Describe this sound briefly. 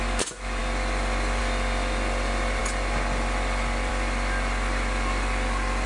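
Pneumatic nail gun firing into wooden framing.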